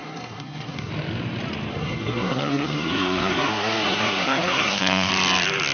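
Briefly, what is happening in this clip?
Motocross dirt bike engines revving, their pitch rising and falling as the throttle opens and closes.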